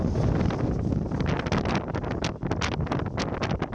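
Strong wind buffeting a phone's microphone: a loud, steady rumble broken by sharp crackles as the gusts hit.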